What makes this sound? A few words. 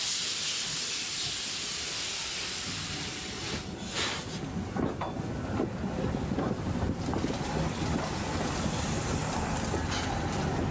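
train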